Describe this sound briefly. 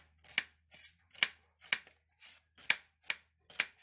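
Kitchen knife cutting a green bell pepper on a wooden board.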